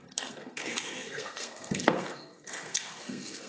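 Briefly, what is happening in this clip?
Close-up eating sounds: crispy fried chicken being bitten and chewed and spaghetti eaten from a fork, with clinks of cutlery and dishes, heard as many short sharp crackles and clicks.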